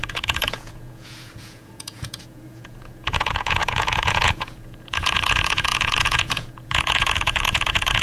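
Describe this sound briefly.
Typing on a 60% custom mechanical keyboard (KBDFans Tofu case, aluminium plate, lubed and filmed Durock L5 linear switches, thick PBT keycaps).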